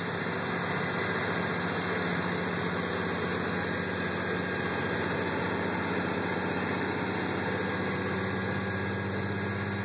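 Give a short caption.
Tractor-trailer's diesel engine pulling steadily under load, heard from inside the cab.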